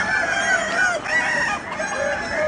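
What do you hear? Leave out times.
A large free-range flock of chickens, mostly roosters, clucking and crowing over one another in many overlapping short calls.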